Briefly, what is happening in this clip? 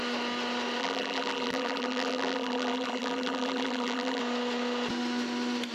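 Old electric mixer grinder running at full speed, grinding a ginger, garlic and green chilli paste in its steel jar.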